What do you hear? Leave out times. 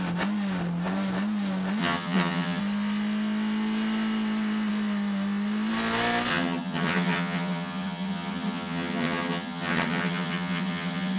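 Renault Clio RS rally car's four-cylinder engine at full throttle, heard from inside the cabin. It holds a high, steady note, and the pitch drops and climbs again several times as the driver brakes, changes gear and accelerates through corners.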